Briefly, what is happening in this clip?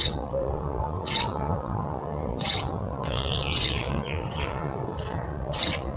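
House sparrow chirping.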